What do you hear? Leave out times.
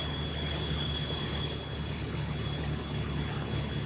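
HondaJet light business jet's twin turbofan engines running at taxi power: a steady jet whine over a low hum.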